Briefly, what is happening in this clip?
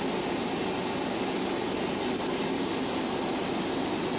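Steady roar of a ship's machinery and ventilation below decks, with a few faint steady high tones.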